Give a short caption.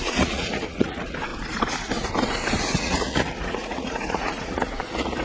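Wind rushing over the microphone while riding an electric mountain bike on a rough trail, with a constant patter of small knocks and rattles from the tyres and bike over the ground.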